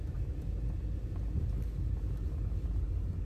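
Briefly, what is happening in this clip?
Steady low rumble of a car driving slowly, heard from inside the cabin.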